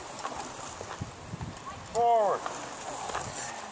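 A man's voice calling out a single short drawn-out drill command once, about two seconds in, its pitch rising and falling, with quiet outdoor background either side.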